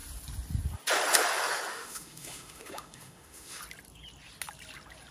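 Water splashing and sloshing, with one louder splash about a second in, just after a brief low rumble.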